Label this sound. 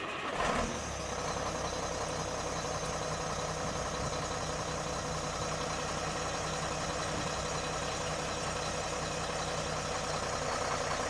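diesel engine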